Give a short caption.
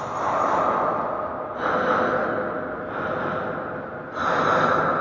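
A person breathing heavily.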